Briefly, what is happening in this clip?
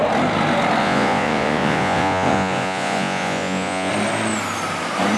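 Two big-rig diesel dump trucks launching from the line and accelerating hard down the drag strip. Their engines climb in pitch and drop back at each upshift, several times over.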